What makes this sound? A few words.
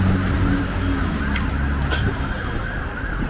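siren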